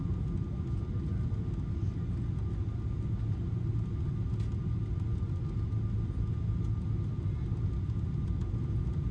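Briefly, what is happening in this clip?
Cabin noise of a Boeing 777-300ER on approach, heard from a window seat: a steady low rumble of airflow and its GE90-115B engines, with a faint steady whine over it.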